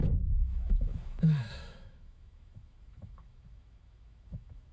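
A person sighs about one and a half seconds in: a breathy exhale with a short falling hum of voice, over low rumbling that dies away soon after. Then only a few faint clicks.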